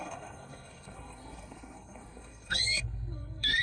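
Two short, loud, high-pitched shrieks about a second apart near the end, the first gliding up sharply in pitch and the second held briefly, over a faint steady background hiss.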